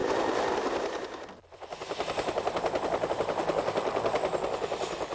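Twin-engine Bell utility helicopter running on the ground, its rotor giving a steady, even chop under a high turbine whine. The sound drops out briefly about one and a half seconds in.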